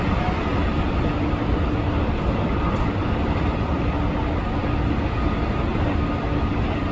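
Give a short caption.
Keihan limited express electric train running at speed, heard from inside the carriage: a steady rumble of wheels on rail with a faint steady hum.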